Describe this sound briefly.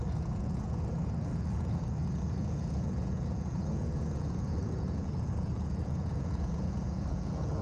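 BMW E30's M20 straight-six engine idling steadily while the car sits stationary.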